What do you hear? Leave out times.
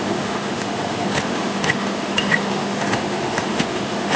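Scissors trimming deer-hair dubbing on a fly in a vise: scattered soft snips and clicks at irregular intervals, a couple standing out louder, over a low steady hum.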